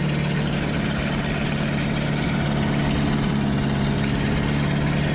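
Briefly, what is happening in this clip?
Fishing boat's diesel engine running steadily with a low hum.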